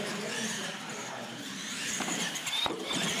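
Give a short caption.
Radio-controlled monster trucks racing: their electric motors and gears make a high whine that rises and falls with the throttle, and the trucks knock and clatter over the ramps.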